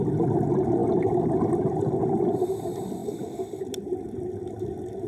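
Scuba regulator breathing underwater: the bubbling of an exhale for about two and a half seconds, then a softer hiss of an inhale ending in a click.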